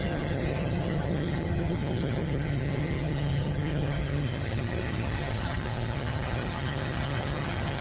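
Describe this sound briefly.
Double-stack intermodal container freight train rolling past close by, its steel wheels running steadily on the rails with a loud low rumble.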